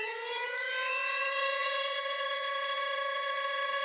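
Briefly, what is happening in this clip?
Outdoor warning siren of the tornado or civil-defense kind.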